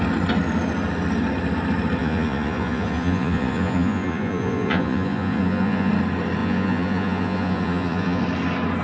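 Hitachi Zaxis 210 excavator's diesel engine running steadily while the machine digs, with one short knock about five seconds in.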